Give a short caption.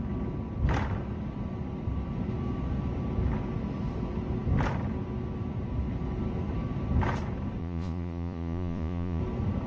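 Jet airliner cabin while taxiing: a steady low rumble of the engines and rolling wheels with a faint steady hum.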